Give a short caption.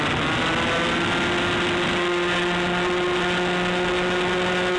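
Nitro glow engine of a Nexstar RC trainer airplane, heard very loud from its onboard camera.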